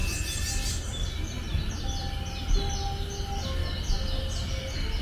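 Small birds chirping in woodland: a rapid run of short, falling chirps over a low, steady rumble.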